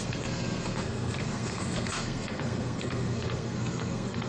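Thumb-typing on a BlackBerry's physical QWERTY keypad: a run of faint, irregularly spaced little key clicks as a short note is typed.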